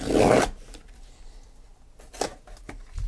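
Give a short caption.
Packing tape on a cardboard case being slit and torn open.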